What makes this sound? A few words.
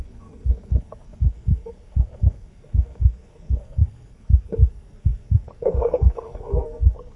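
thumping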